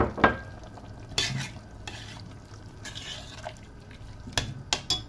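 Metal spoon stirring a wet stew of kenger stalks and lamb in a stainless steel pot, mixing in a lemon and flour sauce. The spoon knocks against the pot twice near the start and three times near the end, with softer wet scraping and squelching in between.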